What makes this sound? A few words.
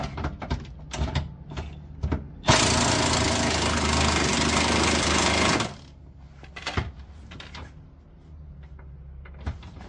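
impact wrench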